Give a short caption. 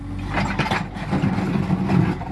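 Small excavator's engine running steadily while its bucket digs soil out of a trench.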